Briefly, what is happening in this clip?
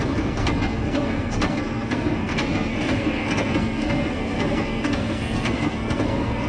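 1919 Krauss 0-8-0 tank steam locomotive running light along the track.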